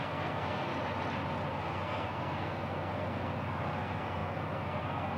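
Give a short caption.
Freight train of coal hoppers rolling past.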